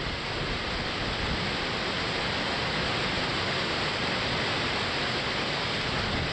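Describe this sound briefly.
Water pouring over a low concrete river dam, a steady rushing noise.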